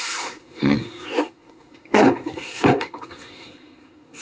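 Fabric rustling as the printed cloth on a wooden guitar body is handled, then two sharp knocks about two-thirds of a second apart as the body is turned over on the table.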